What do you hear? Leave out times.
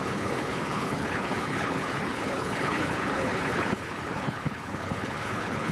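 Steady rushing road and wind noise of a car driving at speed, with the wind buffeting the microphone.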